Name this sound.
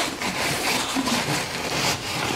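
puppy pad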